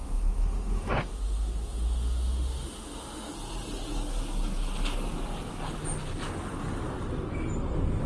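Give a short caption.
A LiAZ-4292.60 city bus's diesel engine runs steadily with a low rumble.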